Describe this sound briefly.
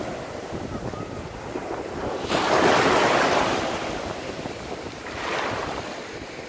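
North Sea surf washing up onto a sandy beach: three rushing surges of foam.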